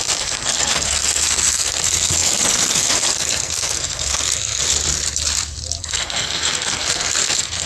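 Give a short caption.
Clear polythene bag crinkling and rustling as damp straw is stuffed into it by hand.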